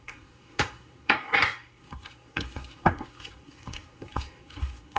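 Metal potato masher clinking and knocking against a stainless steel pan while mashing boiled potatoes with butter, in irregular strokes, with a short scrape about one and a half seconds in.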